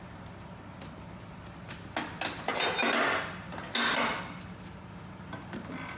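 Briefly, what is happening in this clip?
Hammer blows on the damaged steel sill of a Peugeot 208 being straightened on a jig. About two dozen sharp, ringing metal strikes come in quick runs, with pauses between the runs.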